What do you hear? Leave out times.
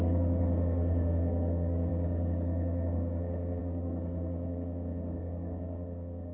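Electric garage door opener running as a sectional garage door lowers: a steady mechanical hum that slowly fades.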